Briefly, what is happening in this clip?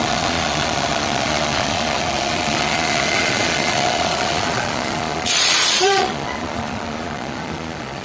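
City street traffic heard beside a row of large buses.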